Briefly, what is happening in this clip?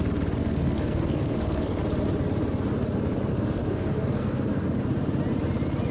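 Small petrol engine of a two-seat go-kart running steadily, with a fast, even low pulsing.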